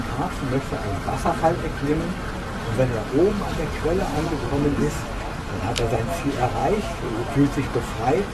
a tourguide explains that a Japanese garden should be looked as a 3D landscape image and that it normally conveys a legend. He also mentions the meaning of particular elements - depending on the lay out and direction of the grooves raked in the fine stones on the ground some elements represent a living creature and other inanimate objects.
Berlin, Germany